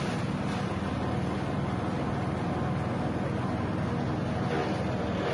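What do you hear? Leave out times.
Grass chopper machine driven by a 6.5 hp petrol engine running steadily as it chops grass.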